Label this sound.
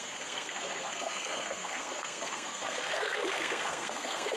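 river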